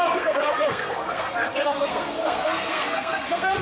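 Several people talking over one another in a crowd: indistinct chatter with no other distinct sound.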